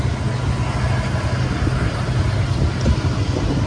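A halted passenger train's diesel engine idling, a steady low hum.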